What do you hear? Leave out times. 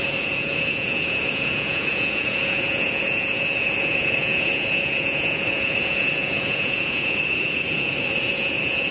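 B-1B Lancer jet engines running steadily: a high whine over a rushing hiss.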